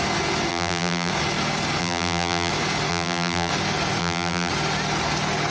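Concrete mixer truck's diesel engine running steadily while the truck discharges concrete down its chute.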